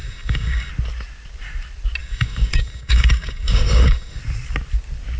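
Skis running through deep powder snow, with wind rumbling on the camera's microphone. A few sharp knocks come through, the loudest about two and a half seconds in.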